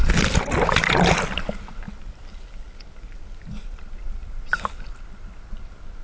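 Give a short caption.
A person plunging into a river.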